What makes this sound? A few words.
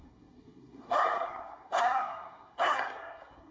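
dog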